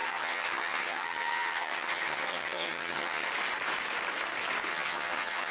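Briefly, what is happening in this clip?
Audience applauding steadily.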